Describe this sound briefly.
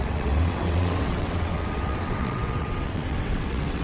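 Road traffic on a busy multi-lane city street: cars driving past with a steady low rumble of engines and tyres.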